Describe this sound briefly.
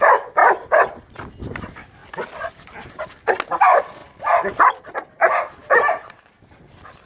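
Harnessed, tethered dog barking hard at a handler's stick in protection-training agitation, in quick volleys of several barks with short pauses between.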